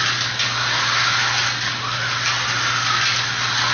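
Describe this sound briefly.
Vintage Tyco HO slot cars running laps on a plastic slot track: a steady rattling buzz from the small cars, rising and falling a little as they go round, over a steady low hum.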